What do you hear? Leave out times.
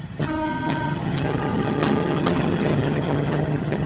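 A train sounds a two-note horn.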